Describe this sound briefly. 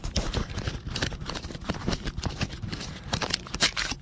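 Fingers handling the camera right at the microphone: rubbing.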